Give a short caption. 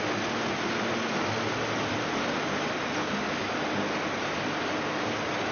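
Many power looms running at once on a weaving-mill floor: a loud, steady mechanical din.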